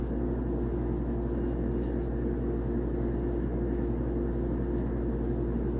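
Steady low background hum with a faint hiss and no distinct events: room noise under the recording.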